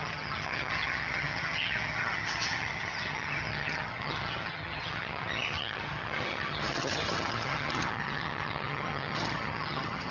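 Doves flapping their wings as they shift about on a roost in a tree, with a louder burst of wingbeats about seven seconds in. Faint small-bird chirps sound in the background.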